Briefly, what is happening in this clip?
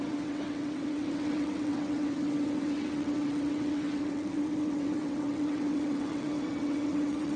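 Sawmill canter line running: the PR BG 35-45's twin-motor circular-saw machine and its chain and roller conveyors give a steady loud hum over a rush of machine noise.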